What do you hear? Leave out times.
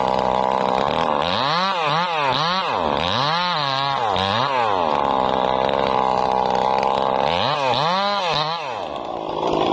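Maestro two-stroke chainsaw cutting into a sengon tree trunk.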